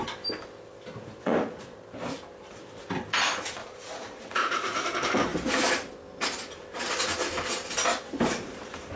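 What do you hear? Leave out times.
Dishes and kitchen utensils being handled: scattered clinks and knocks of cups, spoons and bowls, with a few short scraping or rustling stretches while the yeast is measured and mixed.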